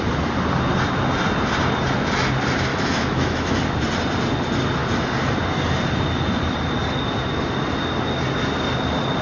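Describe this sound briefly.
BNSF freight train rolling past with its wheels squealing over the steady rumble of the cars on the rail.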